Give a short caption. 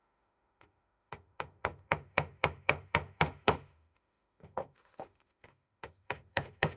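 Small hammer tapping a clamp onto a barbed fitting in half-inch polyethylene irrigation tubing laid on wooden boards.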